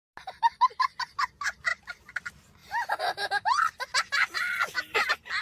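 A child laughing hard: a quick run of short, high 'ha' bursts, then longer squealing laughs with rising and falling pitch from about three seconds in.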